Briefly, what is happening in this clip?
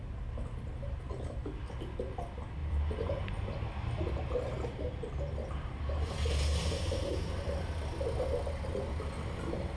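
Amplified plant instruments played through loudspeakers: dense, irregular crackling and scratching over a low rumble.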